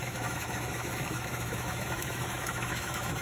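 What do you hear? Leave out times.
Steady rushing water noise of a swimming pool heard through a submerged or splashed phone microphone.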